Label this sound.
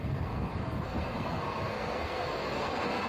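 train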